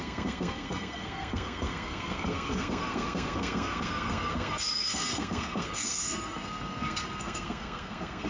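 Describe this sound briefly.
ÖBB Cityjet (Siemens Desiro ML) electric multiple units running through the station: wheels clattering over rail joints and points under a steady electric whine.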